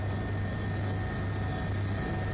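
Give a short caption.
Helicopter in flight heard from inside its cabin: a loud, steady drone of engine and rotor, with a strong low hum and a thin, steady high whine.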